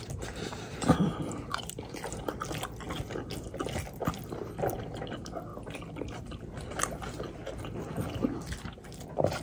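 A person chewing a forkful of salad close to the microphone: soft wet chewing with scattered small crunches and clicks.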